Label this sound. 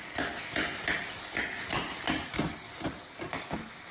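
utensil on pan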